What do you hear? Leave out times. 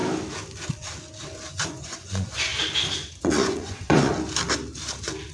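Wooden spatula stirring and scraping a panful of salt mixed with chillies, dried shrimp and shrimp paste in a frying pan, in irregular strokes and knocks, as the mix is dry-roasted until it is dry.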